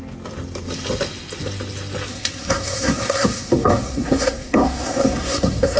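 A wooden spoon stirring flour into melted butter and oil in a stainless steel pot, with the roux sizzling faintly on the heat. In the second half the spoon knocks against the pot several times.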